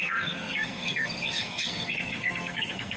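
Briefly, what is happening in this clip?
Many birds chirping and singing in quick, overlapping calls over the steady rush of a waterfall and stream.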